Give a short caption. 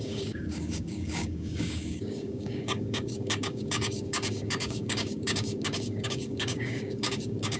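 Black Sharpie permanent marker drawing on paper.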